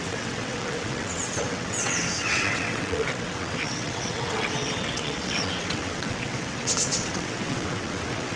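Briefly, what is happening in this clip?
Steady outdoor background noise, with a few brief high chirps and clicks scattered through, about four separate times.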